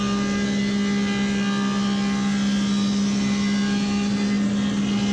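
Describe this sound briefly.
Woodmaster 725 planer with a helical cutterhead running with a steady motor hum.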